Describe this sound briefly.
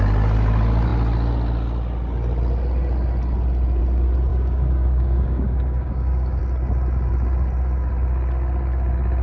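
Zetor 6211 tractor's diesel engine running steadily under load while pulling a plough.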